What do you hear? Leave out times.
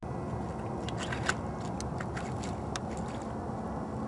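A dog biting and breaking thin pond ice at the water's edge.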